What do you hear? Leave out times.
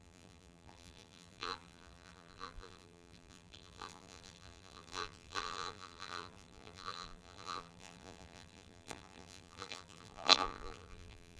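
Handling noise from a knit baby cardigan on a plastic hanger being moved about on a desk.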